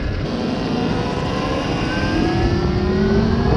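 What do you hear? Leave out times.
Whine of an electric dirt bike's QS138 mid-drive motor, rising in pitch as the bike accelerates from a start and again as it speeds up later, over a low rumble.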